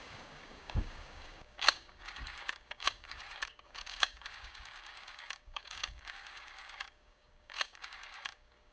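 Rotary telephone being dialed: about five runs of quick clicks, one for each digit as the dial is pulled round and spins back.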